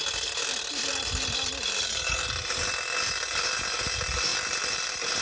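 Hand-operated chain hoist being worked by its hand chain, a dense run of ratchet clicks and chain rattle as it lifts the pipe column out of the borewell.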